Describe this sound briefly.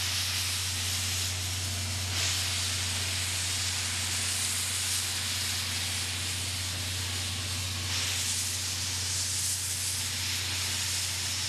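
Steam locomotive, the C56 160, letting off steam with a loud, steady hiss that swells a little now and then, over a steady low hum.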